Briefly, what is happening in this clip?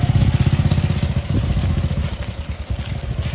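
Small motorcycle engine pulling away.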